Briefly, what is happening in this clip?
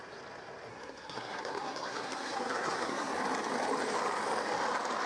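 Model Class 37 train running along the model railway track: a steady rolling rattle of small wheels and motor.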